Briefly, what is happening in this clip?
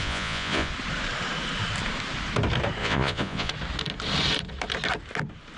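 Steady rain pattering on and around a van, with scattered knocks and clatter throughout.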